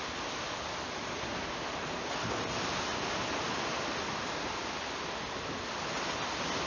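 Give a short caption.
Small Caspian Sea waves washing over the rock riprap at the foot of a seawall.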